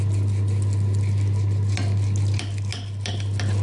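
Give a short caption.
A kitchen knife sawing slices off a stuffed roast on a ceramic plate.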